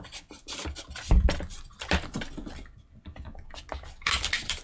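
Irregular clicks, taps and a few soft knocks from small hard objects being handled at a desk.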